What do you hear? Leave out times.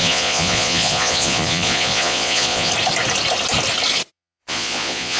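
Water running from a garden hose into a half-cut plastic barrel, a steady pouring trickle.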